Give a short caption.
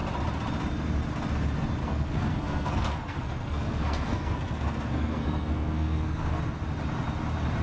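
Cummins ISC diesel engine of a 2002 Gillig Advantage transit bus pulling away, heard from inside the bus.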